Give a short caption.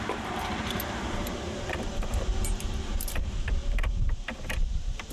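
A key ring jangling, with sharp metallic clicks, as an ignition lock cylinder with its keys is handled and pushed into a steering column. A steady low rumble runs underneath.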